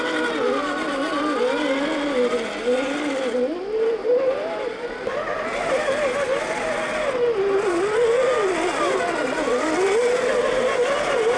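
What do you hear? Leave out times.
1/10-scale RC crawler trucks' electric motors and gearboxes whining as they crawl over rock, the pitch rising and falling continuously with the throttle.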